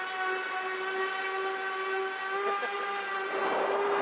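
Mini Talon RC plane's T-Motor brushless electric motor and propeller whining steadily in flight, heard through the onboard camera. About three seconds in, a rush of wind noise swells up over the whine.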